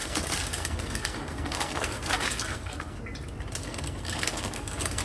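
Thin plastic bag crinkling and rustling in a dense run of small crackles as hands move the unscrewed plastic bottle-trap cup about inside it.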